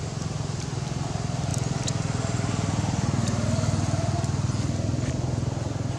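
A low, steady engine hum that grows louder toward the middle and then eases, with a few faint clicks.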